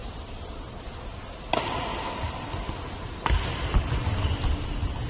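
Badminton rackets striking a shuttlecock in a rally: three sharp hits about two seconds apart, each briefly echoing in the hall, with low thumps of footwork on the court between them.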